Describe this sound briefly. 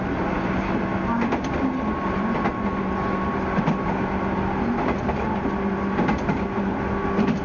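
Inside a JR 205 series 600 subseries electric motor car (MoHa 204-602) running along the line: the whine of its traction motors with externally mounted cooling fans slowly rises in pitch as the train gathers speed. It sits over a steady rumble of wheels on rail, with scattered sharp clicks.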